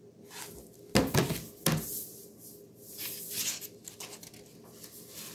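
A large picture book being handled and put down: two knocks about a second and a half and one and a half seconds in, then uneven rustling and handling noise.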